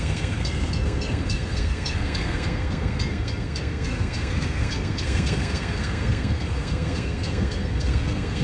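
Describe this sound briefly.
Freight train of covered hopper cars rolling past: a steady low rumble of steel wheels on the rails, with light clicking on top.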